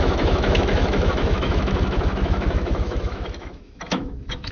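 Tractor engine running with a fast, even chugging that fades away about three and a half seconds in, followed by a few sharp knocks near the end.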